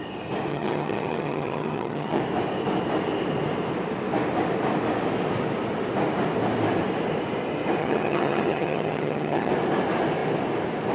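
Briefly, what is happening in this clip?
R160 subway train pulling out of the station.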